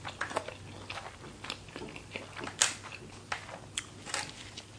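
Close-miked chewing of fried rice: irregular wet mouth clicks and smacks, the loudest about three seconds in.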